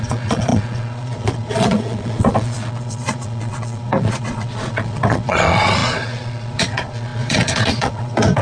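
Irregular knocks, clicks and clunks from hands working on a stainless steel sink's fittings underneath, with a scraping rub about five seconds in, over a steady low hum.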